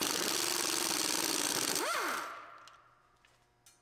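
Pneumatic impact wrench hammering on a truck's front axle nut for about two seconds, then a brief whine that rises and falls in pitch as the wrench spins down.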